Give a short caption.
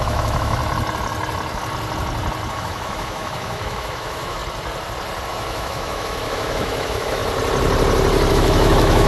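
Scania G450 tractor unit's 13-litre straight-six diesel idling steadily.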